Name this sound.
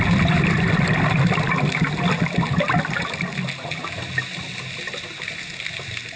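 scuba bubbles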